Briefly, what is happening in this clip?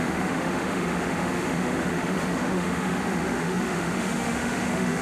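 Crane machinery working a clamshell grab: its engine and winch running with a loud, steady drone.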